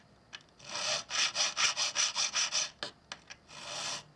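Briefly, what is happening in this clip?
Flat hand file scraping back and forth on a small platinum jewelry part held against a wooden bench pin.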